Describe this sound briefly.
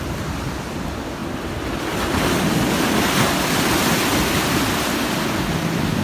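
Sea surf breaking and washing up a sandy beach: a continuous rush of foaming water that swells and eases as each wave breaks.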